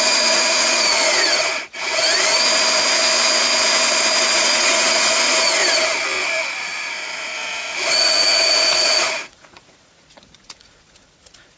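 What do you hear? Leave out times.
Small DC gear motor on a variable speed controller running, its whine gliding up as it speeds up and down as it slows.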